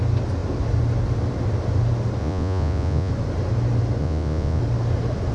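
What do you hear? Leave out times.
Amtrak Southwest Chief passenger train running at speed, heard from on board: a steady low rumble with a hiss of wheels on rail.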